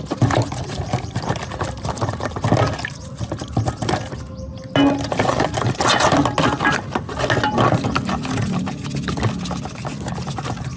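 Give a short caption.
A brush scrubbing plastic power-tool housings and a battery pack in a basin of soapy water, with splashing and dripping.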